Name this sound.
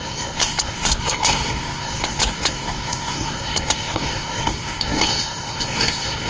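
ferret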